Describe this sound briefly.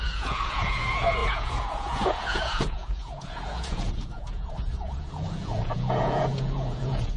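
Police car's engine and road noise from inside the cabin during a high-speed pursuit, under a siren yelping rapidly over and over.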